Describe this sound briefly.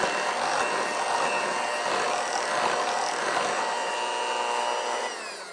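Electric hand mixer running steadily on a turned-down speed, its beaters working eggs into a thick cream cheese batter.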